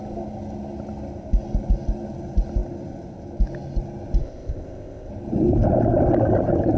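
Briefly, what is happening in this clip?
Scuba diver breathing through a regulator underwater.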